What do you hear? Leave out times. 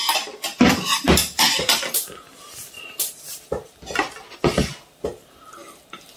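Scattered clinks and taps of metal chopsticks and a spoon against ceramic bowls, with oxtail broth dripping and splashing as the soup is served into a bowl.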